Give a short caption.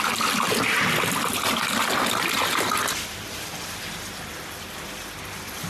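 Water gushing and splashing as a large plastic water bottle is emptied into a big metal cauldron of horse meat.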